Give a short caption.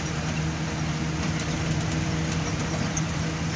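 Steady drone of an Ashok Leyland Ecomet truck's diesel engine and tyre noise, heard inside the cab at highway speed.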